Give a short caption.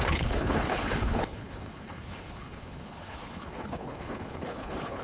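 Wind buffeting the microphone over the rush of water along the hull of a small sailing boat under way.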